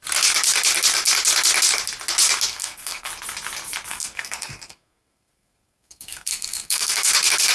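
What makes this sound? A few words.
spray paint can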